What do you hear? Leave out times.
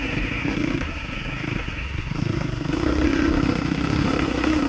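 Dirt bike engine running under a rider, picked up by a helmet-mounted camera, its revs rising and falling with the throttle over wind and trail noise.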